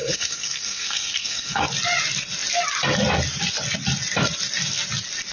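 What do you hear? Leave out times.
Mutton pieces frying in masala in a pan with a steady sizzle.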